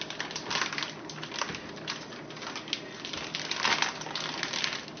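A plastic meat-packaging bag crinkling as it is handled, in irregular crackles.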